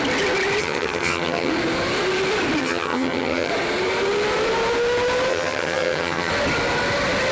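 Electric indoor go-kart motor whining from the driver's seat. Its pitch falls as the kart slows about two and a half seconds in, then climbs steadily as it speeds up again, over a steady rushing noise.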